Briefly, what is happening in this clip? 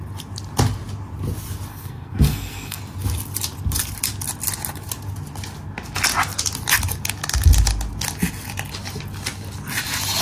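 Handling of Pokémon TCG booster packs and cards: foil pack wrappers crinkling, with scattered light taps and clicks as cards and scissors are picked up and set down.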